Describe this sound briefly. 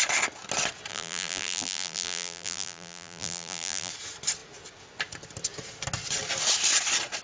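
Sheet of origami paper rustling and crinkling in the hands as it is folded and creased, in irregular bursts with short sharp crackles.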